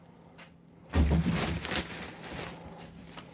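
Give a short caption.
Thin plastic bag crinkling and rustling in bursts as it is worked off a desktop computer tower.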